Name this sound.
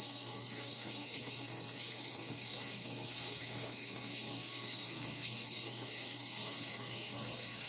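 pencil sharpener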